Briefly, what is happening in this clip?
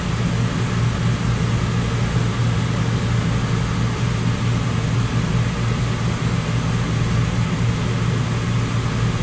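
Steady low hum and whir of a fan running, unchanging throughout.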